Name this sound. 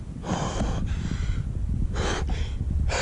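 breathing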